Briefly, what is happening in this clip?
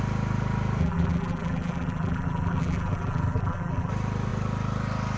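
Yard Machines 14.5 HP riding lawn mower's engine running steadily as the mower is driven across the lawn.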